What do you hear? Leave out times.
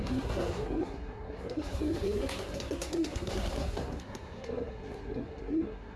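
Racing pigeons cooing, many short low calls one after another, with a few brief louder rushes of noise over them.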